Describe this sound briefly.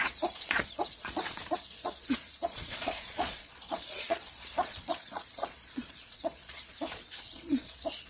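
Chickens clucking.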